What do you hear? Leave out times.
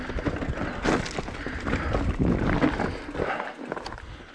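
Enduro mountain bike ridden over a rough, rocky trail: tyres crunching over stones and the bike rattling, with frequent uneven knocks and thuds from the bumps.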